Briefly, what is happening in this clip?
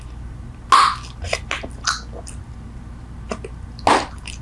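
Bubble gum chewed close to the microphone.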